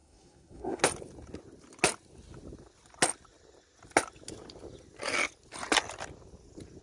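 A Traxxas X-Maxx RC monster truck handled by hand: about five sharp clacks and knocks from its wheels and suspension as they are lifted, moved and let drop, with some rustling between them.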